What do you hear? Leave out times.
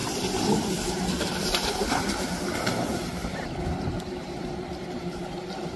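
Jet ski engine running at speed, a steady drone over the rush of water and spray.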